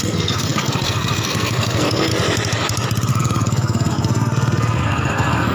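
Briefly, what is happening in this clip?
Small motorcycle engine running steadily, with a low even hum.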